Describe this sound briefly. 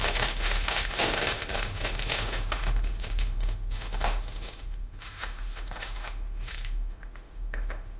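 Crinkling and crackling of a clear-stamp sheet's plastic packaging being handled and a stamp peeled off its backing sheet.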